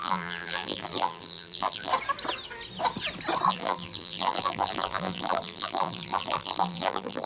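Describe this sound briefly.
A flock of native chickens clucking while they feed, with many short calls overlapping one another.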